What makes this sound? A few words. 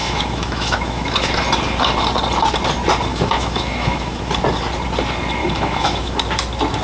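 handling clicks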